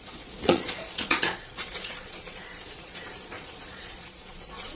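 Spiced masala paste sizzling and bubbling in a kadai, a steady hiss with a few sharp ticks about a second in; the paste is being cooked down until its raw smell goes.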